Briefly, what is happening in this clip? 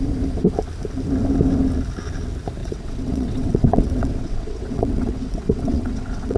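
Muffled underwater sound through an action camera's waterproof housing: a low rumble of water with many scattered sharp knocks and clicks.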